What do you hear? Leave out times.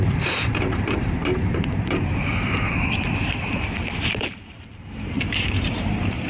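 Scattered small metallic clicks and clinks of a Phillips screwdriver and screws working on a car radio's metal mounting bracket, over a steady low hum.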